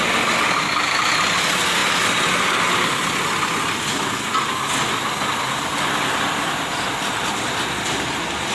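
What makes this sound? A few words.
truck engine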